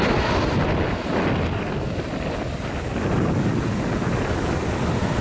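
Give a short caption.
Boeing 737 jet airliner on landing approach passing low overhead.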